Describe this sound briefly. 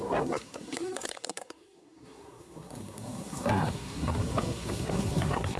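Phone being handled against clothing, with rustles and knocks.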